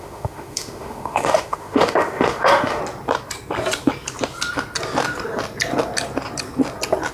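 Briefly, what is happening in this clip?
Close-miked chewing of a mouthful of rice and braised pork rib.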